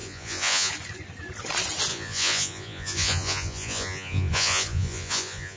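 Footsteps crunching through dry fallen leaf litter, a short crackle about once a second at an uneven pace.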